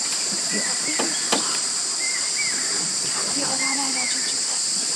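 Insects droning steadily and shrilly in the forest, with a few short chirps scattered over the drone and one sharp click about one and a half seconds in.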